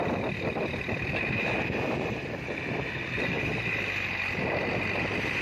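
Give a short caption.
Caterpillar crawler bulldozer's diesel engine running steadily as it works the dirt piles. Gusts of wind hit the microphone several times.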